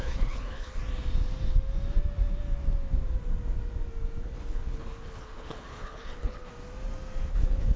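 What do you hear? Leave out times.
Motors of an HGLRC Sector 5 v2 FPV race quadcopter on a 4S battery whining at a steady pitch.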